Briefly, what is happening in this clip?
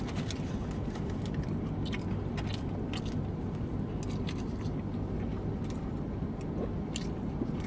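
Close-up chewing and mouth sounds of a man eating barbecue pulled pork.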